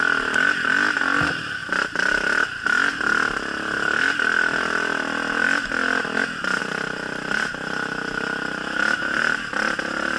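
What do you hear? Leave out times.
Dirt bike engine on a muddy trail, revving up and down as the throttle is worked, with repeated clatter and knocks from the bike over rough ground.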